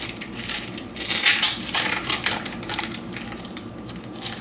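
Plastic meat packaging crinkling and rustling as hands pull it open around a raw pork roast, with the loudest crackling a little over a second in.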